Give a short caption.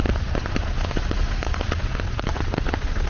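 Steady rain falling, with a constant patter of sharp drop hits over a low rumble.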